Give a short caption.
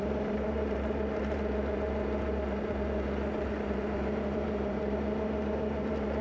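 Triumph Tiger Explorer motorcycle heard from the rider's seat on tarmac: the engine and the hum of knobby Pirelli Scorpion Rally tyres make one steady drone.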